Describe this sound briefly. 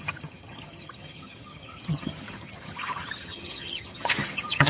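Shallow water splashing and sloshing.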